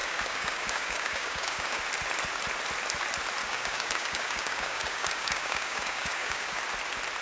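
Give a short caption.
A large seated audience applauding.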